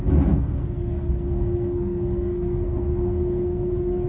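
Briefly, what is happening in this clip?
Interior running noise of an LNER Azuma (Hitachi Class 800) passenger train at speed: a steady low rumble with a constant humming tone.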